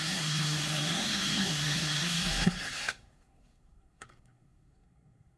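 Ryobi cordless drill running steadily, drilling up into the truck's aluminum crossmember, then stopping a little past two and a half seconds in; a single short click follows about a second later.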